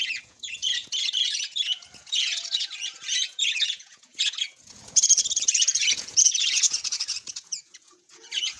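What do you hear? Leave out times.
A flock of budgerigars chattering: rapid high chirps and warbles, with a couple of short lulls.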